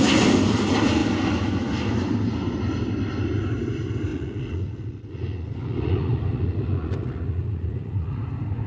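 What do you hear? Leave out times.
Airliner passing close by.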